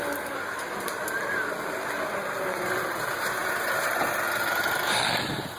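Four-cylinder diesel engine of a four-wheel-drive YuMZ-6 tractor running as the tractor drives past, with a brief louder rush of noise about four and a half seconds in.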